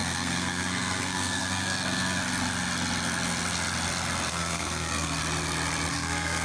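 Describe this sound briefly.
Farmall pulling tractor's engine running steadily at low speed.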